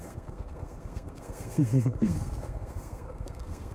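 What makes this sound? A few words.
motorcycle engine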